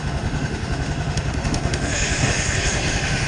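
Small boat outboard motor running low and steady with an even pulsing rumble; a higher hiss joins about halfway through.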